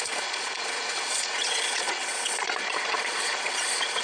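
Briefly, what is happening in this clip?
Kitchen faucet pull-out sprayer running water onto a silk-screen printing frame in a steel sink: a steady hiss with scattered spattering clicks as dried ink is rinsed out of the mesh.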